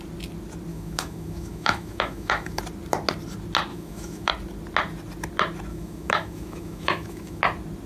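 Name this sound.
pop-it toy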